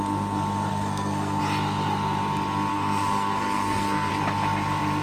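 Steady electric hum of an industrial sewing machine's motor running idle, a low drone with a higher steady whine above it, with faint rustling as the fleece fabric is handled.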